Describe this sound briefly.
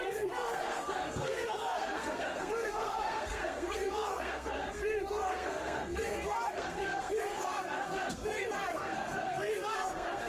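A crowd of protesters shouting, many voices yelling over one another, loud and unbroken throughout.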